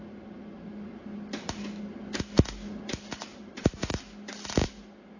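MIG welder laying a series of short tack welds along the edge of a sheet-steel hood patch: about six brief crackling bursts of arc, starting about one and a half seconds in, over a steady low hum.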